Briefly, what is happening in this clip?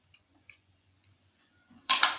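A metal spoon scraping and tapping against a steel tea strainer as soaked tamarind pulp is pressed through it: scattered short clicks and scrapes.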